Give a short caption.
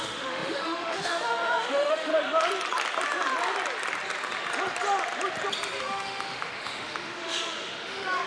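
Live game sound in a basketball gym: a basketball bouncing on a hardwood court, with short sneaker squeaks and the voices of players and spectators.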